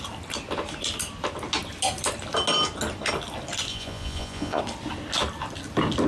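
Chopsticks and tableware clicking and clinking during a meal, in a scatter of short taps, with one louder ringing clink about two and a half seconds in.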